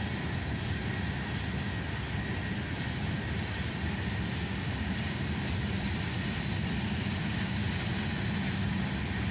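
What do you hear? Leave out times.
Freight train cars (tank cars, boxcars and covered hoppers) rolling past at steady speed: a continuous, even rumble of wheels on the rails.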